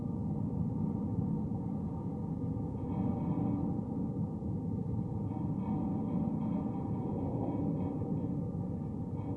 (GF) Metal wire fence vibrating in the wind
I attached a Geofon to a metallic fence securing a radar installation in Paljassaare Estonia. You can hear a lot of wind affecting the overall structure, making it vibrate.
Careful with clipping! In the end I hit the metal a few times to check on the resonance.
Recorded on a MixPre6 with a lowcut at 160Hz on high gain, so you can hear some noisefloor from the recorder.
hits, geofon, wind, contact, rumble, metal